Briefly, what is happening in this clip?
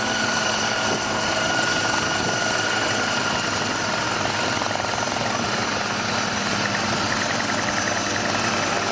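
Homemade single-seat helicopter running on the ground with its rotor turning.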